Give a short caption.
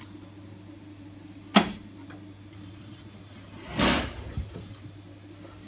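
Brother industrial sewing machine at work on a fabric mask.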